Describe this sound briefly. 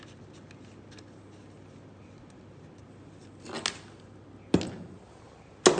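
Cables and plastic circular connectors being handled and plugged into a power-supply box: scattered clicks and knocks.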